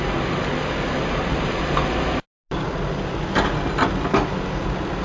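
A steady low hiss of background noise, cut off briefly about halfway through, then a few faint clicks of a metal spoon against the pressure cooker pot as the mutton curry is stirred.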